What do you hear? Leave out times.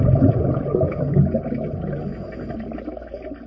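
Scuba regulator exhalations heard underwater.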